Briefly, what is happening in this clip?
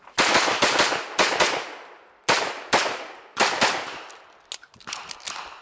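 Shot timer's short start beep.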